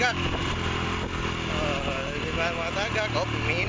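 Motorcycle engine running steadily at low speed, a low even hum, with people's voices over it in places.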